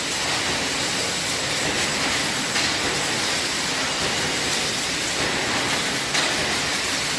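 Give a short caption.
Automatic 20-litre steel pail production line running.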